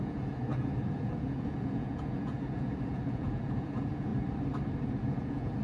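Steady low background hum with a few faint, scattered clicks from a small knife cutting the crust off a slice of bread.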